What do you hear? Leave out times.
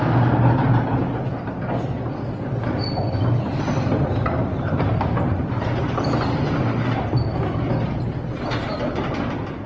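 A row of large brass prayer wheels being spun by hand one after another, rumbling and rattling as they turn on their spindles, with a few short high squeaks.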